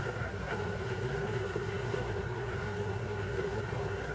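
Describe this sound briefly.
Steady machine drone from pneumatic drilling work: a towed Ingersoll Rand air compressor running under load, feeding Airmobil 432 drill rigs drilling into the rock slope. A constant hum and a higher whine hold unchanged throughout.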